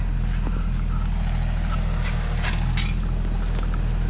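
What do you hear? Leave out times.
A 35-horsepower Bobcat compact tractor's diesel engine idling steadily, with footsteps crunching through snow and brush and a few sharp twig snaps.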